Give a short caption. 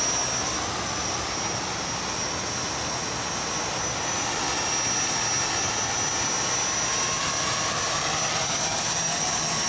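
Electric motors and propellers of a radio-controlled tricopter buzzing in flight, the pitch drifting up and down as it manoeuvres.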